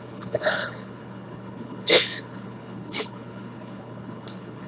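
A woman crying, sniffling and drawing short shaky breaths: about five brief sniffs, the loudest about two seconds in.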